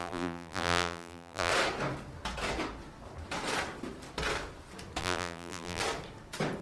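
A hoe scraping and dragging through wet mortar mix on a concrete floor, in repeated strokes a little more than one a second as the mortar is mixed by hand.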